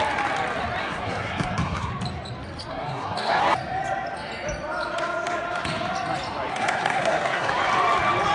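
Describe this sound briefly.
Live basketball game sound heard from the bleachers in a gymnasium: a basketball dribbling on the hardwood amid spectators talking and calling out, echoing in the large hall.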